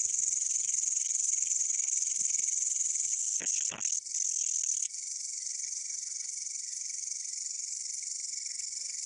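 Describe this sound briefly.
Long-horned grasshoppers (katydids) singing.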